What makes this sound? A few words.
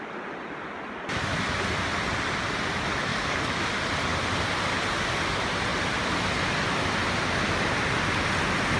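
river ice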